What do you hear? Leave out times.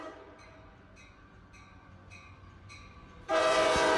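Coaster commuter train's air horn sounding six blasts as it approaches, one of them very short.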